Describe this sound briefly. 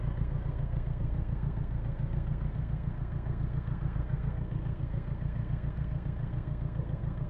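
Land Rover Discovery 1's engine running at low revs as the 4x4 crawls over a rough, muddy off-road track.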